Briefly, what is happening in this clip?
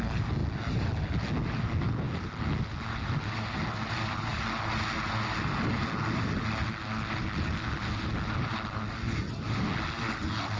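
Goblin radio-controlled helicopter in 3D aerobatic flight.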